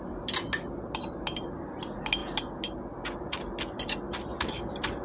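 Granite mortar and stone pestle pounding shredded green mango, with a metal spoon scraping the paste back down, giving irregular sharp clicks and knocks about three times a second as stone and spoon strike the mortar.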